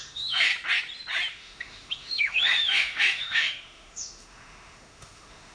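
Palm cockatoo calling: a quick run of harsh squawks mixed with short rising whistles for about four seconds, then it goes much quieter.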